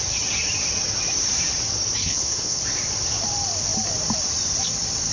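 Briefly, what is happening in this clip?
Forest ambience.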